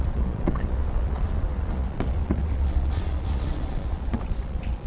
Brussels, Belgium - Walking on broken glass while water drips through cracked ceilings
This abandoned factory is full of broken glass which pops when you walk on it, and cracks in the ceiling through which rain leaks in noisy droplets. This is the sound of pops and drops. Recorded with EDIROL R-09.
België - Belgique - Belgien, European Union, 21 June 2013, 12:31